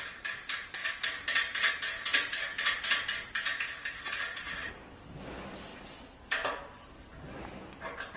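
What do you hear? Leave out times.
Open-end wrench clinking against the nut and threaded bolt of a steel machine stand's levelling foot as it is turned: scattered metal taps and clicks.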